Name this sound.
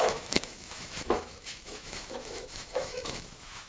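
planer-jointer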